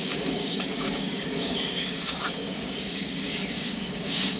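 A steady outdoor chorus of insects, with a constant high trill over a low steady background noise.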